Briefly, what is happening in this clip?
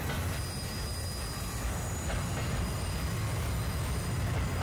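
Double-stack container freight train rolling past across a steel girder bridge: a steady low rumble of wheels on rail, with thin high-pitched wheel squeals that come and go.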